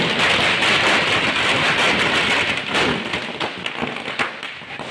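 A string of firecrackers going off in a rapid, continuous crackle of small pops. It thins out over the last couple of seconds into a few separate bangs.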